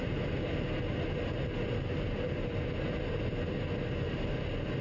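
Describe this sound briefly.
Small propeller plane's engine and propeller running steadily at low power, heard from inside the cockpit.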